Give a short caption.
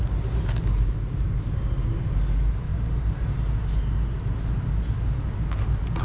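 Steady low background rumble, with a few sharp clicks and a couple of brief high chirps over it.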